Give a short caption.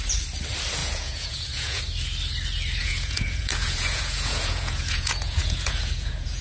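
Woodland ambience with small songbirds calling.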